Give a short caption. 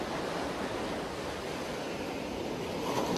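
Muffled underwater rush of scuba diving heard through a camera housing, with two louder swells of bubbling.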